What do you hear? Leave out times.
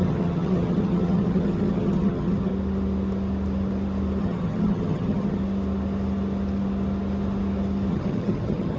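Mercedes-Benz 190E 2.3-16's 2.3-litre 16-valve four-cylinder engine heard from inside the cabin at racing speed, holding a steady high note for long stretches.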